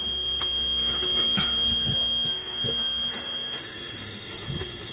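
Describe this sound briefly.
A steady high-pitched whine runs throughout, with scattered light knocks and scrapes as patterns and a steel molding box are handled in foundry sand.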